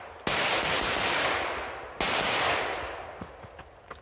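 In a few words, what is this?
rifle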